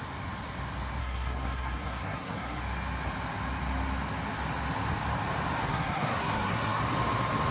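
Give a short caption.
Diesel railcar engine throttling up as the train pulls away from the platform.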